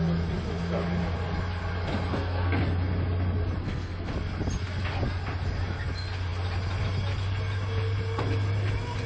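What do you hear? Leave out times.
Engine of an open fairground tram running steadily as it drives along, heard from aboard as a steady low drone.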